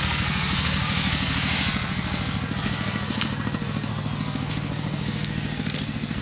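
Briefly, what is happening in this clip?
Stihl MS381 two-stroke chainsaw idling steadily.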